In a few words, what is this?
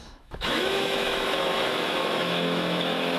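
drill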